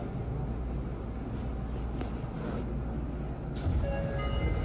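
Interior of a Yokohama Municipal Subway 3000R train car at a station: a steady low rumble and hum, then a sudden change about four seconds in, with a short chime of a few tones.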